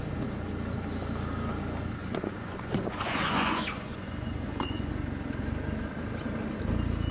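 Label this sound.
vehicle engine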